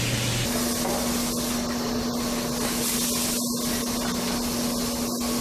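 Airbrush air hissing steadily, with a low steady hum underneath.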